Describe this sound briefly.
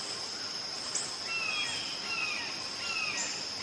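Steady high-pitched drone of insects.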